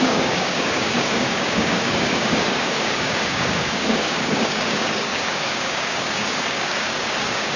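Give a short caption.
Heavy summer rain pouring steadily onto leaves.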